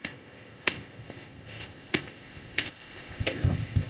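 About six sharp metal clicks at irregular intervals from surgical instruments being worked at the wound on an elephant's leg, with a brief low rumble near the end.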